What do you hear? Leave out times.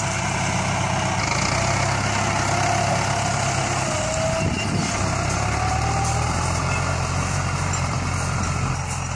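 Ford New Holland farm tractor's diesel engine running steadily under load while it pulls a ridging and fertilizer implement through the soil.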